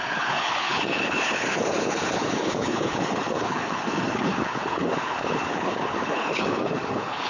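Road traffic: cars driving past on the street below, a steady hiss of tyres and engines. It grows louder for a few seconds near the start as vehicles pass close by.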